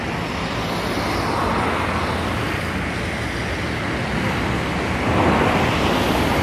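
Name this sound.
road traffic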